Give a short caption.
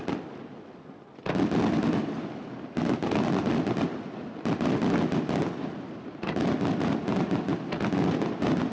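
A fireworks display: aerial shells bursting in a dense, rapid barrage of bangs and crackle.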